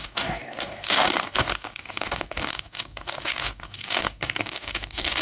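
Wrapper of a small Pokémon trading-card pack being torn open and crinkled by hand, in irregular crackling bursts.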